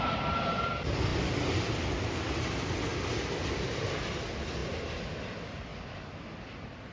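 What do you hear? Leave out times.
Airbus A380 four-engine jet on landing approach passing low overhead. Its engine noise.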